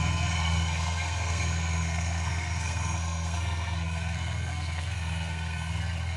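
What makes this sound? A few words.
carrier engine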